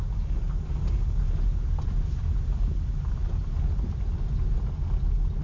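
Car driving over a dirt lot, heard from inside the cabin: a steady low rumble of tyres and engine, with a few faint ticks.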